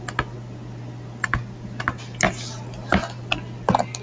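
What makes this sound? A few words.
stylus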